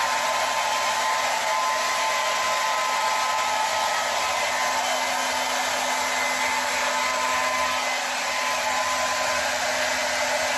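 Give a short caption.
Handheld hair dryer running steadily on one setting: a rush of air with a steady motor hum and a faint whine.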